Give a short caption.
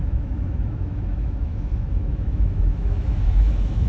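A car driving slowly along a city street: steady low road and engine rumble.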